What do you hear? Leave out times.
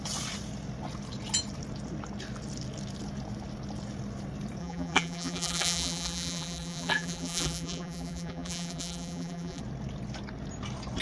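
A spoon stirring and scraping thick tomato sauce in a stainless steel pot, with occasional sharp clinks of metal against the pot, over a steady low hum.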